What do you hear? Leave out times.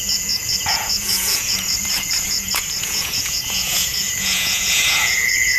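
Night insects chirping in a steady, fast-pulsing high trill.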